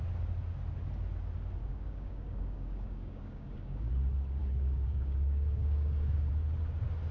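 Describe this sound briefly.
A tour boat under way, its motor running as a steady low rumble.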